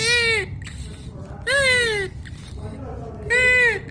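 Preterm newborn baby crying in short, high wails, three in all, each under a second long and about two seconds apart; the middle one falls in pitch at its end.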